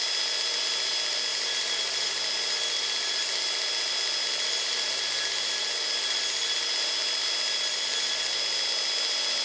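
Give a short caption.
Belt grinder running steadily with a high whine over a hiss as a round steel piece is held to its contact wheel.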